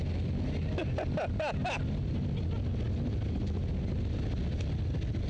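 ATV and side-by-side engines running at low speed close to the microphone: a loud, steady low rumble. A few short voices cut in about a half to one and a half seconds in.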